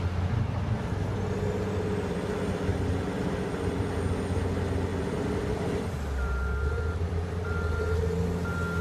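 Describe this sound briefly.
Caterpillar 980 wheel loader working a pile in repeated cycles: the heavy diesel engine revs up and settles, with a high whine that climbs as it revs.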